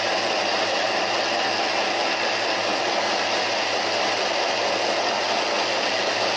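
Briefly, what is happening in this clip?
Thermomix blending oats, dates and coconut water into oat milk at high speed: a loud, steady whir of the motor and churning liquid in the steel bowl.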